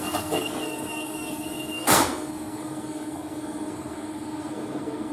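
Renfe series 450 commuter train's sliding passenger doors closing: a rapid high warning beep runs until the doors shut with one loud knock about two seconds in. The train's steady hum goes on underneath.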